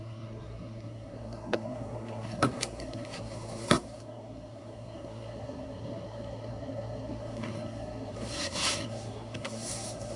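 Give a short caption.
A steady low mechanical hum.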